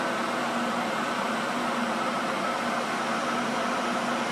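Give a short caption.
Electric hand dryer running continuously: a steady rush of blown air with a constant motor whine.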